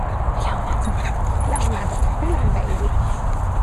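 Wind rumbling on the microphone, with a dog whining briefly, its pitch sliding up and down, near the middle.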